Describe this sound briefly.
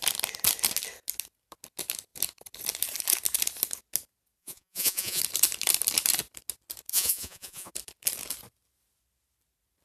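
Crinkling and tearing of a small blind-bag toy packet being torn open and rummaged through by hand: irregular crackles and snaps.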